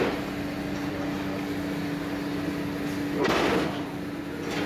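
Two short scraping sounds, about three and a half seconds apart, as test leads are handled against the copper segments of a commutator during a lamp series test. A steady low hum runs underneath.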